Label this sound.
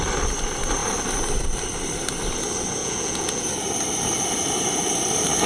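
gas torch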